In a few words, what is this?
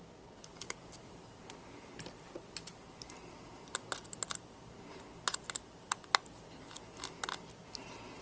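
screwdriver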